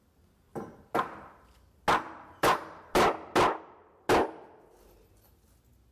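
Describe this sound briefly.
Hammer nailing together the wooden planks at the bow of a boat under construction.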